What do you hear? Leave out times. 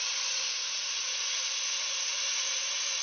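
Fowler steam roller's boiler venting steam with a loud, steady hiss that holds without letting up.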